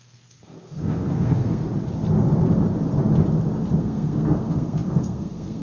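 Thunder of a supercell thunderstorm: a loud, low rumble that starts suddenly about half a second in and rolls on, slowly fading.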